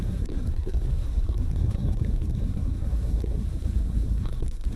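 Ultralight trike's engine running steadily as a loud, low drone, mixed with wind rushing over the microphone.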